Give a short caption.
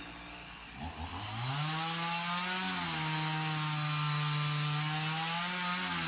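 Two-stroke chainsaw running at a low steady speed.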